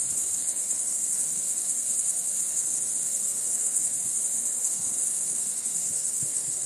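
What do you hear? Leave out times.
A steady, high-pitched insect chorus that holds level without a break.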